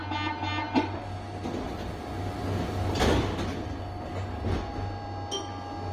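Sliding passenger doors of a Lyon metro line B car closing: a pulsing warning tone stops about half a second in, then the doors slide shut and meet with a loud thump about three seconds in. A steady low electrical hum from the stationary train runs underneath.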